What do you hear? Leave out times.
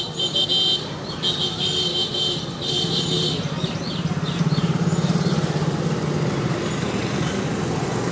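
Busy street-market ambience: scooters and motorcycles running past, general traffic, and a crowd of indistinct voices.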